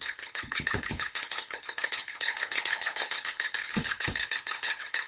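Eggs being beaten in a small stainless steel bowl with a fork or whisk: the metal utensil strikes the bowl in rapid, even clicks, with a few dull knocks about a second and three and a half seconds in.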